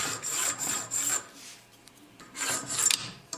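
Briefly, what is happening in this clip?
Hand file rasping in quick strokes across the crimped metal end of a Gaggia Classic steam valve, filing off the factory crimp to free the spindle.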